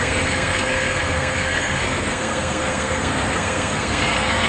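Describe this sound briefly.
CT Rail Hartford Line push-pull commuter train pulling out and rolling away, its diesel locomotive working at the far end and the wheels running on the rails.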